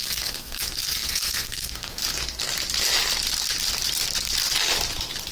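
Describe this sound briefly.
Clear plastic packaging crinkling and crackling as hands twist and pull at a tightly sealed bag of diamond painting drills that is hard to get open. Constant sharp crackles.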